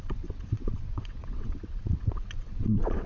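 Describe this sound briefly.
Muffled underwater sound through a diving camera's housing.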